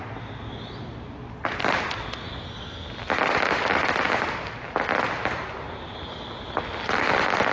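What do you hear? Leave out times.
Fireworks going off.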